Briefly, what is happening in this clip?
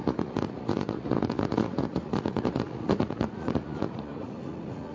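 Fireworks display.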